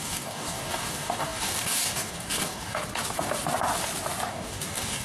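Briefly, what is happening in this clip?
Bubble wrap rustling and crinkling as a small rotary tool is unwrapped by hand.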